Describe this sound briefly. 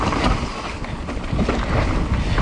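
Wind buffeting the camera's microphone while riding a mountain bike down a trail, over a constant rattle and frequent knocks from the bike's tyres, chain and suspension on rough ground.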